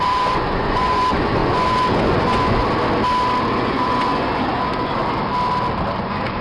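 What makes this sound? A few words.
wheel loader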